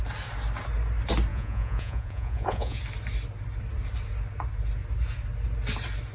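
Large A3 paper pages of a softcover book being turned and slid by hand: several short rustles of paper with a few sharp taps, over a steady low hum.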